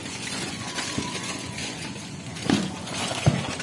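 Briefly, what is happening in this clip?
Plastic bags and a plastic sheet crinkling and rustling as hands handle them, with a few short sharp taps.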